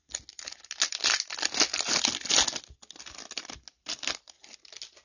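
A sealed trading-card pack's wrapper torn open and crinkled by hand. It is a dense run of crackly tearing lasting about two and a half seconds, then a few lighter crinkles.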